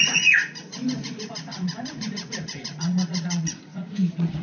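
Battery-powered walking toy puppy running, its mechanism clicking rapidly at about six clicks a second over a low hum, the clicking stopping shortly before the end. A short, high-pitched falling squeal comes right at the start.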